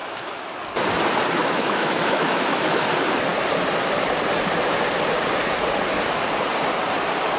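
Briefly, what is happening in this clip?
Shallow rocky stream rushing and splashing close by, a steady hiss of water.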